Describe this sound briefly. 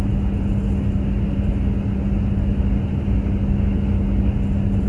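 Steady low rumble and a constant hum from a container ship under way: its engine and machinery droning without change.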